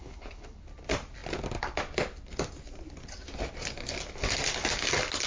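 Cardboard advent calendar door being pried and torn open with a few sharp snaps, then a small popcorn packet crinkling as it is pulled out. The crinkling comes near the end and is the loudest part.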